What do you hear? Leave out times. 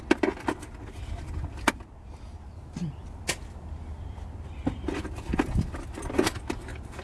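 Belongings being rummaged through and pulled out of a pickup truck's rear cab: plastic bags rustling, with scattered clinks, clunks and knocks of objects being handled.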